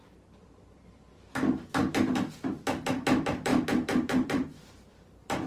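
Rapid knocking, about four hard knocks a second for around three seconds, then a short second burst of knocks near the end.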